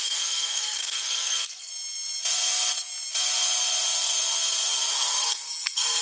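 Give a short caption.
AC TIG welding arc from an HTP Invertig 221 set to 220 amps and 99 Hz, buzzing steadily while tack-welding aluminum bungs.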